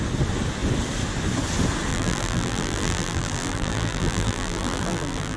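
River water rushing steadily around an inflatable raft, with wind buffeting the microphone.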